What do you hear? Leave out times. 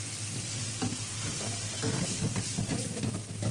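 Beans in tomato sauce sizzling in a frying pan while a wooden spatula stirs and scrapes the pan, with a steady low hum underneath.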